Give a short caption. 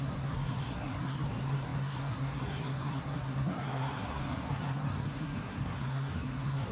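Open-air ambience: a steady low hum under a faint even noise.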